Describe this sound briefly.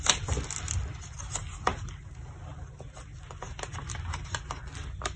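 Paper and card being handled on a work table: irregular rustling and scraping with a few sharp taps.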